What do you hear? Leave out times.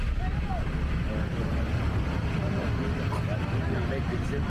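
Engine of an odong-odong, a small open-sided passenger vehicle, running steadily under passengers' voices.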